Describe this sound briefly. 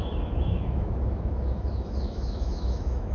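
A songbird singing high, quick runs of notes.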